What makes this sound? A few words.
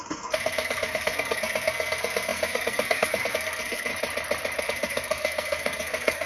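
boat engine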